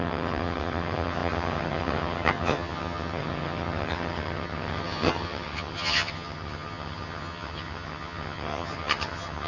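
Steady road traffic noise with a few short clicks and knocks.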